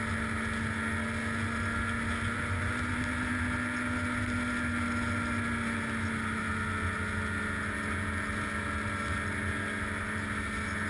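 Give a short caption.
Snowmobile engine running steadily at trail speed, its pitch dipping a little a few times as the throttle eases.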